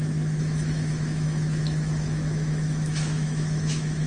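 A steady low-pitched hum over faint background hiss, with one faint click about three seconds in.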